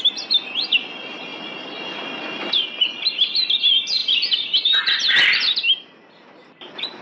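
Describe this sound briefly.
Lombok yellow white-eyes (kecial kuning, a Zosterops white-eye) singing in fast, dense runs of high chirps and twitters.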